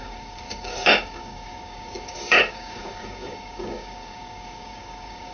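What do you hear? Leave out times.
Kitchen knife slicing through rhubarb chunks and knocking on a wooden chopping board.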